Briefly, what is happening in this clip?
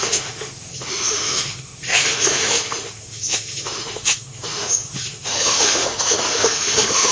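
Radio-controlled 4x4 crawler trucks driving on gritty dirt: a whirring, hissing noise of motors and tyres in bursts that start and stop, with a few sharp clicks.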